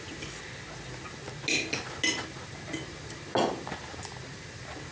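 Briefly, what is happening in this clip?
Metal forks clinking and scraping on china plates as a meal is eaten.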